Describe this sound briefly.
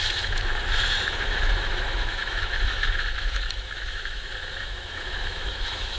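Wind rushing over an action camera's microphone, with the rumble of an electric mountain bike's tyres and the rattle of its frame on a rough dirt trail at speed.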